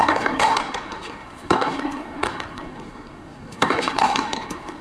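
Frontenis rally: a rubber ball struck with rackets and slapping against the frontón wall. The sharp cracks come singly and in pairs a fraction of a second apart, each with a short echo off the court walls.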